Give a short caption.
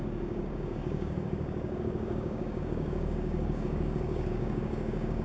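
A livestock carrier's engines running with a steady low hum and drone as the ship passes, mixed with a haze of wind and water noise.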